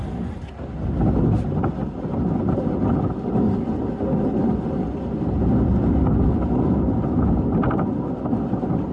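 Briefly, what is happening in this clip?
Keisei Evening Liner train running on the Keisei Main Line, heard from inside the front car.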